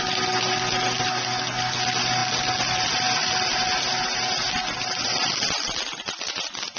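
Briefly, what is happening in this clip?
Ground firework fountain spraying sparks with a steady hiss.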